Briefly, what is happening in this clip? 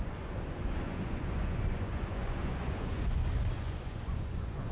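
Ocean surf breaking on a sandy beach.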